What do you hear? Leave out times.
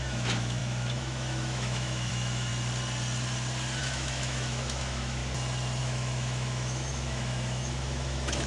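Kubota BX23S compact tractor's three-cylinder diesel engine running steadily while its front loader tips loads of large rocks into a dump trailer.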